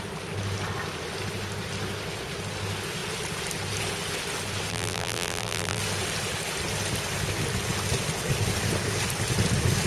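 A yacht's engine running steadily under way, a low drone with a slow throb, mixed with wind on the microphone and water moving past the hull; the wind and water get louder near the end.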